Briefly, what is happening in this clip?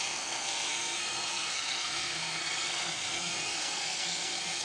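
Rotary-table surface grinder grinding the flat face of a steel circular saw blade: a steady grinding hiss over a constant hum.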